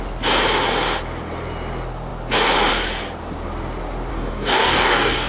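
Heavy, hissing breaths through a gas mask, four breaths a second or two apart, over a low steady hum.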